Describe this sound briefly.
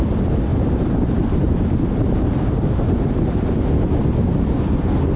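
Steady wind rushing over the microphone and road noise from a car driving at speed on the highway.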